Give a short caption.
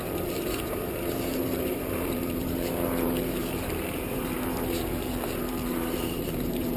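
A motor running steadily: a continuous low hum holding several steady tones.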